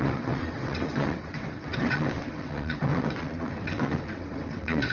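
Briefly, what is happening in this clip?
Beko WTK104121W front-loading washing machine in its wash tumble: the drum turns with a steady low motor hum while the wet laundry splashes and thuds against it.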